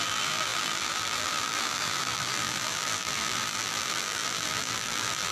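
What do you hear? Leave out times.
Heavy monsoon rain pouring onto a paved street, a steady loud hiss.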